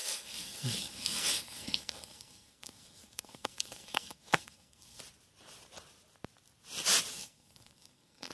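Rustling and handling noise with a few scattered sharp clicks, loudest as short bursts early on and about six and a half seconds in; no gunshot.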